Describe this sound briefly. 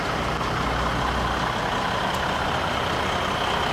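Renault Midliner M150 fire truck's diesel engine idling steadily.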